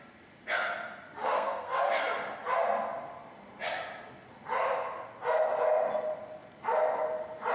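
A dog in a shelter kennel barking over and over, about ten barks with short gaps between them.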